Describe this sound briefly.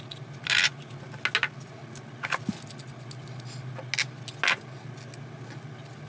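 Plastic PB pipe fittings being handled and assembled: scattered sharp clicks and knocks of hard plastic parts, about ten over the stretch, as caps are unscrewed and inner parts are pulled out and fitted into a cross tee.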